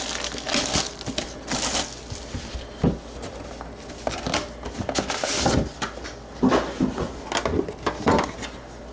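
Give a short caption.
Hands opening a thick cardboard trading-card box: the lid scraping and sliding off, with irregular taps and knocks of cardboard on the table.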